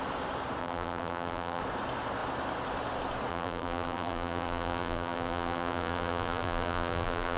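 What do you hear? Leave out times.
Heavy diesel semi tractor pulling an empty multi-axle lowboy trailer.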